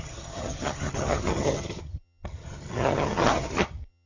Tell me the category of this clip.
Sound effects > Objects / House appliances